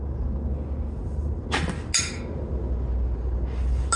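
Metal clinks from handling stainless steel exhaust tips: two sharp clinks about two seconds in, then another near the end with a short metallic ring.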